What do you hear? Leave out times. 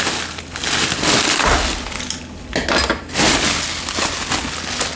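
Plastic bubble wrap being cut open and pulled off a metal plant stand, crinkling in irregular bursts.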